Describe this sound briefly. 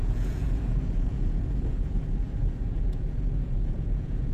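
Steady low rumble of road and wind noise from a vehicle driving along a town street.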